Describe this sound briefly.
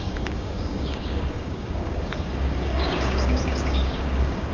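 Outdoor background: birds chirping on and off over a low steady rumble, with three single sharp clicks spread through it.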